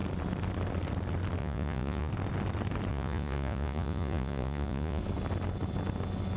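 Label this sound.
drone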